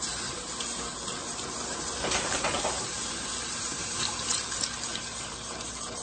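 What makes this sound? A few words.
pouring liquid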